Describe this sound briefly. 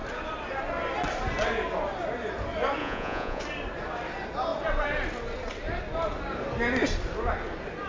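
Boxing arena ambience: voices shouting and calling out throughout, with sharp slaps of gloved punches landing now and then.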